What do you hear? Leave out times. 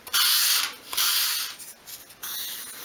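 Edge of a thin piece of wooden sheet stock being sanded on sandpaper at a 45-degree angle to bevel it.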